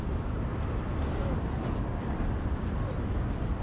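Steady low rumble of city traffic noise with no distinct events.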